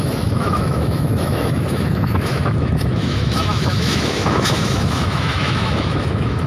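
Wind buffeting the microphone of a phone held by a moving cyclist: a steady, loud low rumble.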